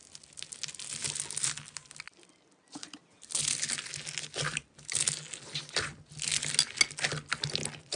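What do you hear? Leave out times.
Hands squeezing and pressing slime in a bowl, making dense, irregular crackling, popping and squelching clicks.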